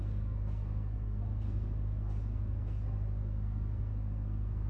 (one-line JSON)
{"title": "Berlin: Vermessungspunkt Friedel- / Pflügerstraße - Klangvermessung Kreuzkölln ::: 27.11.2013 ::: 13:22", "date": "2013-11-27 13:22:00", "latitude": "52.49", "longitude": "13.43", "altitude": "40", "timezone": "Europe/Berlin"}